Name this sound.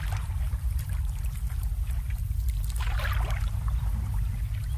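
water lapping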